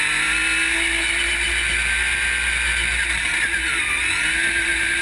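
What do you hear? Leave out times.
Off-road race buggy's engine heard onboard at full speed.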